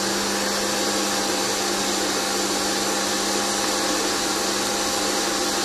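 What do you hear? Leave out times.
Kenwood stand mixer running steadily, its beater mixing cake batter.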